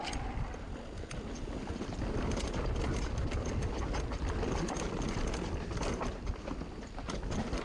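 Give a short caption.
Mountain bike on Specialized Cannibal downhill tyres riding down a dry, dusty dirt trail: tyres rolling over dirt and rocks, chain and frame rattling in quick clicks, and wind buffeting the helmet camera.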